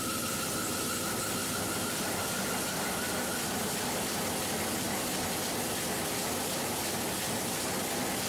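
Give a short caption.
Pneumatic weaving loom, Russian-made in 1961, running.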